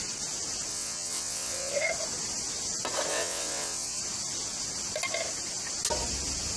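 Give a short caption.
A metal ladle clinking against glass jars and the pot while jam is ladled into the jars.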